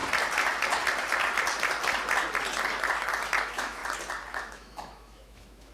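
Audience applauding, the clapping fading out about four and a half seconds in.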